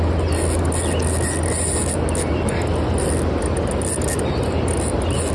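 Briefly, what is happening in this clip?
Steady rush of river rapids.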